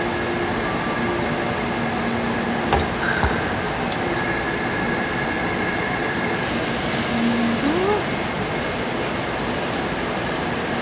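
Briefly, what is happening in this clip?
Pork ribs sizzling on a tabletop charcoal grill under a running extraction hood.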